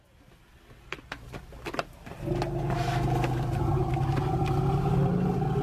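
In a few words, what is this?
car engine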